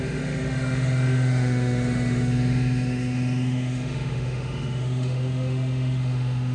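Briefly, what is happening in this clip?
Gravely Pro-Stance 36-inch stand-on mower's engine running steadily under mowing load as the mower travels across the lawn.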